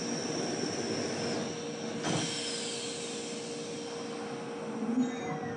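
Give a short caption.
Interior running sound of a JR East E129-series electric train, from aboard a motor car: steady wheel and rail noise with thin electrical whines from its Toyo Denki VVVF inverter.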